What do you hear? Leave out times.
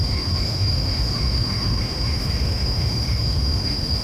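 An insect calling in one steady, high-pitched trill.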